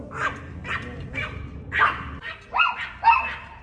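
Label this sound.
dog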